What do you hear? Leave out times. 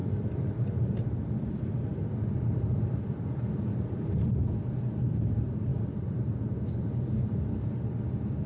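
Low rumble of a car driving on city streets.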